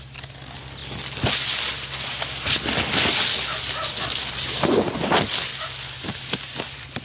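Grass and leaves rustling and crackling close to the microphone as someone pushes through dense vegetation, with scattered sharp snaps of stalks.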